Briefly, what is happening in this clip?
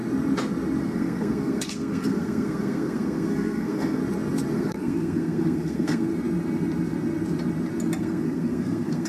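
Gas forge burner running with a steady low rushing sound, and a few scattered sharp metal clinks and taps from work on a wrought hook at the anvil and vise.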